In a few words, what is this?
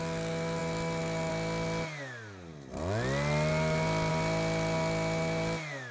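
brush cutter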